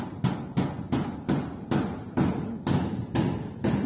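Hammer blows on corrugated galvanized-iron fence sheeting being fixed to a steel frame, struck in a steady rhythm of about three a second.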